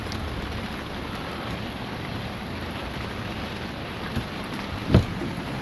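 Steady rain falling during a thunderstorm. A single short knock comes about five seconds in.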